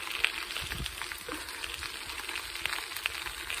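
Folding bicycle rolling along an unpaved track: a steady crackling of the tyres with wind rumbling on the microphone.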